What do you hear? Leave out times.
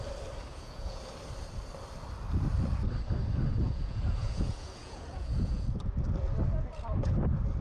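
Wind buffeting the microphone in loud, gusty rumbles as a BMX bike rolls fast over a wet asphalt track, with the tyres running on the surface underneath.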